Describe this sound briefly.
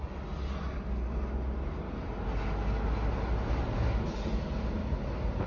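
Ford Bronco's 2.7L EcoBoost twin-turbo V6 driving, with heavy wind and road rumble on the microphone.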